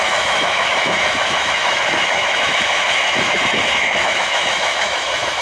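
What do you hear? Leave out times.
A long freight train of Drax biomass hopper wagons rolling past, its wheels clicking irregularly over the rail joints. The sound fades slowly as the tail of the train goes by.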